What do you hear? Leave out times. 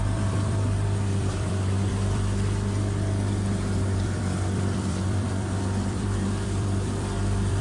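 Motorboat engine running steadily under way, a constant low hum with a few fainter steady higher tones over rushing water and air noise.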